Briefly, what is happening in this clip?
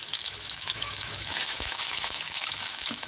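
Chopped onions sizzling in hot oil in a stainless steel kadai, a steady frying hiss flecked with crackles.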